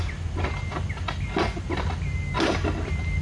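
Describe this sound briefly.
Several sharp cracks and rasps at irregular moments as a long-poled egrek sickle hacks at oil palm fronds in the crown. A small bird repeats a short high chirp at a steady pace throughout, over a low steady hum.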